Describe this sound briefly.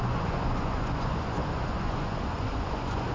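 Steady city road-traffic noise: a continuous wash of passing vehicles with no single one standing out.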